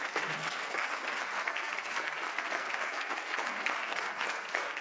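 An audience clapping together in sustained applause.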